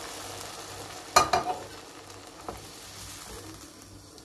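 Water poured into a hot pot of beans fried in tomato paste, sizzling and hissing and slowly dying down, while a wooden spoon stirs. About one and a half seconds in, the spoon knocks sharply against the pot twice, with a lighter knock a second later.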